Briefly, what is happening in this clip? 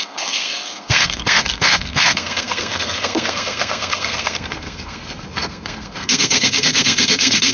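Cleaning sounds from short car-detailing clips.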